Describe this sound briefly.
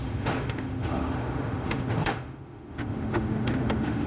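Pneumatic air ratchet run in bursts on the alternator's fasteners.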